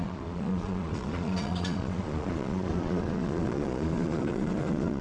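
A steady low machine hum over a dense wash of background noise, with a few light clicks and a swell of rumbling noise in the second half.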